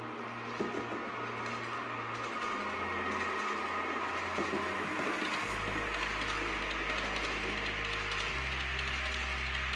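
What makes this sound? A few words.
model train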